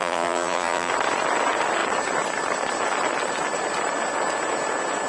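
Steady rushing noise with scattered light ticks and a faint, thin motor whine, heard through the camera riding on an RC P-51 Mustang model on the runway.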